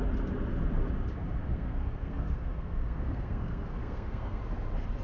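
Running noise of the Nankai rapi:t (50000 series) electric train heard from inside the cabin at speed: a steady low rumble of wheels on rails.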